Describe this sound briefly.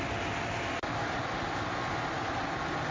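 Britânia Mega Turbo 130 W desk fan running at speed: a steady, loud whir of rushing air with a faint motor hum.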